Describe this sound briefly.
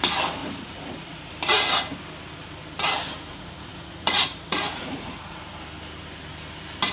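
Spatula scraping and stirring diced potatoes in chili sauce in a wok: about eight short scraping strokes at uneven intervals, over a steady sizzle of frying.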